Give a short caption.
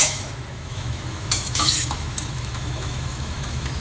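Steel ladle scraping and clattering against a steel kadai while scooping out cooked tomato-onion chutney mixture.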